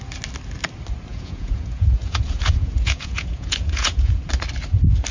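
A small knife cutting into an onion held in the hand: a string of irregular, sharp, crisp cuts, several a second at their busiest, over a low rumble.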